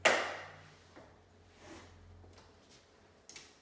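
A sharp, loud knock of an aluminium walker against the tile floor, ringing briefly, as a person grips it to stand up; a lighter knock follows near the end.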